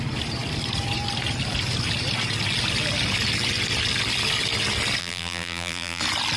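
Water trickling and splashing, growing louder over several seconds and then stopping suddenly near the end.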